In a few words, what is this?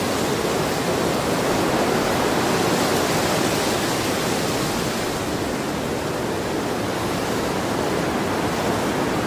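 wind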